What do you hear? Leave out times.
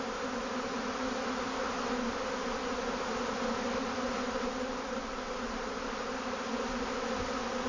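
Steady, loud buzzing hum of a huge honey bee swarm, thousands of bees flying and crawling around a hive box as the swarm marches in.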